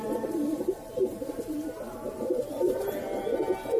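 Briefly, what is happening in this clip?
White high flyer pigeons cooing over and over in low throaty coos that slide up and down, with a displaying pigeon puffed and bowing. A steady background hum runs underneath.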